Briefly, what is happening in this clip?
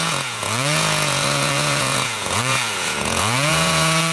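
Husqvarna two-stroke chainsaw cutting into a frozen tree stump, revving up and dropping back over and over.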